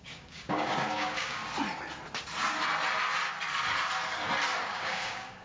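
Welded steel aquarium stand frame dragged across a concrete floor: a long, loud metal-on-concrete scrape with a metallic ring. It starts suddenly about half a second in and fades out near the end.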